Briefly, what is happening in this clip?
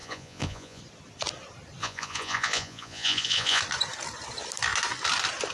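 Small plastic toy mail truck being handled and pushed across carpet by hand: irregular clicks and rattles.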